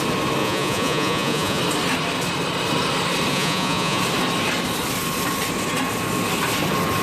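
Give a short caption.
CIL-SP-J25A toilet-roll and kitchen-towel bundling packaging machine and its conveyors running: a continuous mechanical clatter with a constant whine. A few sharp knocks come through along the way.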